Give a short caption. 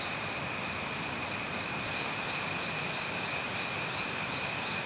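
Night-time jungle ambience: insects chirring steadily, one continuous high-pitched drone with pulsing trills above it, over an even background hiss. A few faint crackles from a small campfire.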